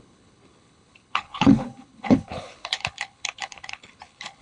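Handling noise from a plastic pistol-grip RC transmitter: a couple of duller knocks about one and a half to two and a half seconds in, then a quick run of small clicks and taps.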